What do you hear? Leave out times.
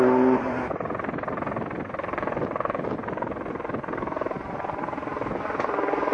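Peugeot 208 T16 Pikes Peak race car's twin-turbo V6 at full throttle, held at high revs with its pitch stepping between steady notes.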